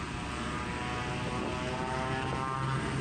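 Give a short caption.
Twin-turboprop Beechcraft King Air taxiing: a steady propeller drone under a high turbine whine.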